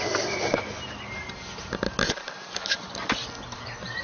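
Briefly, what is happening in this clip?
Hand tools being picked up and handled: a few sharp clicks.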